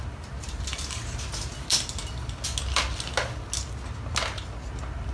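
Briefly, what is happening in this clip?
A metal tape measure being pulled out and handled against the car's muffler and exhaust underneath: scattered, irregular clicks and taps.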